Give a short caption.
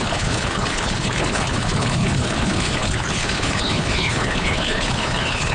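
Steady rushing outdoor noise, with birds chirping in short calls here and there.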